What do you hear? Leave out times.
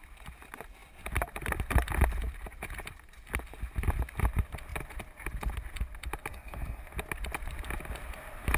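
Mountain bike descending a rough dirt and gravel trail at speed: a heavy rumble of wind on the microphone over tyre noise and the constant clatter and rattle of the bike over loose ground.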